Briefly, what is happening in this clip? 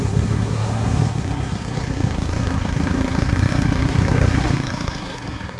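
Off-road 4x4's engine revving and pulling on a trail, its pitch rising and falling again and again.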